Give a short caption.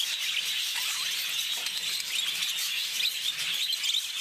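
Two budgerigars chattering, a continuous high twitter full of small clicks, with paper folders rustling under them.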